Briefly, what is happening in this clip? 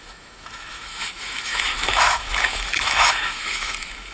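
A tipped-over Yamaha RX-1 snowmobile being handled in deep snow, its engine silent: snow scraping and rustling.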